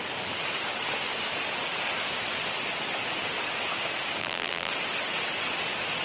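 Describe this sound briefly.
Steady rain falling, an even, unbroken hiss of rainfall.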